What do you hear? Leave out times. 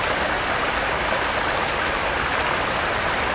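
Steady trickle of running water, like a gentle stream, with a couple of faint ticks.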